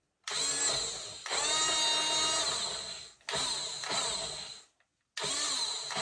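Toy RC tank's small electric motor and gearbox whirring in four bursts of one to two seconds each, starting and stopping abruptly as the turret is traversed.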